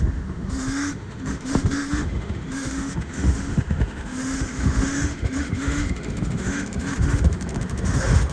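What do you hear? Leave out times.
Dirt bike and ATV engines revving in short, repeated blips, each rising quickly in pitch, over a steady rumble of engines and traffic.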